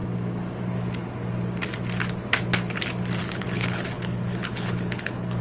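Plastic snack-bar multipack wrapper crinkling and crackling as it is handled, with two sharper crackles near the middle. A steady low hum runs underneath.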